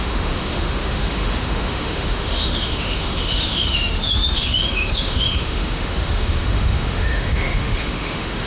Haarzopf, Essen, Deutschland - essen, rumbachtal, ambler and dog, wind in the trees
Im Landschaftsschutzgebiet Rumbachtal. Ein telefonierender Spaziergänger mit Hund passiert, die Klänge von böigem Wind in den Bäumen.
In the nature protection zone Rumbachtal. An ambler with his dog speaking on his mobile passing by. Sounds of gushy wind in the trees.
Projekt - Stadtklang//: Hörorte - topographic field recordings and social ambiences
Essen, Germany, 4 June 2014, 15:30